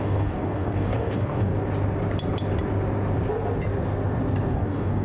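A steady mechanical hum runs throughout, with a few light clicks of metal tweezers touching a porcelain plate as small pieces of food are set down, the clearest about halfway through.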